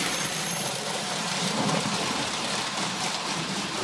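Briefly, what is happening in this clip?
Lionel O-gauge electric model train running on tinplate track: a steady rumbling clatter of wheels and motor.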